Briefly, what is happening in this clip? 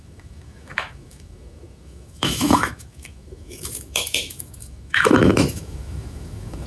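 A small plastic cup of flower sequins being handled and shaken out onto slime glue.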